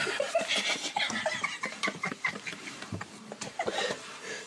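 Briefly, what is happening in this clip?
A cat in a sweater scrabbling on stairs: scattered soft scuffs and knocks.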